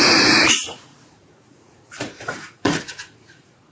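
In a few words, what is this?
hiss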